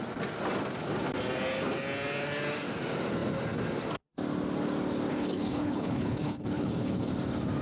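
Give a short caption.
Tram running on its rails, a continuous rumble and rattle of wheels on track.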